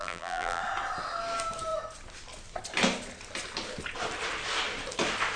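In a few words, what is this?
dog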